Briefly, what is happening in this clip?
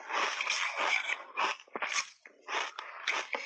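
Close-up crunching and chewing of big bites of shaved ice coated in matcha and milk powder: dense runs of crisp crunches with short pauses between bites.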